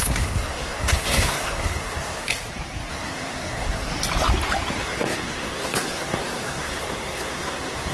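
Small fish being washed by hand in pond water: light splashing and sloshing, with a few short sharp clicks of fish and hands against steel dishes.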